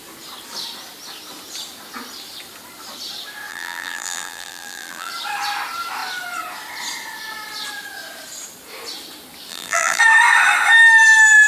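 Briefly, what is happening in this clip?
Small birds chirping faintly.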